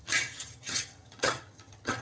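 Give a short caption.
Kitchen knife cutting into a pomegranate on a stainless steel plate, its blade clicking and clinking against the metal at irregular moments.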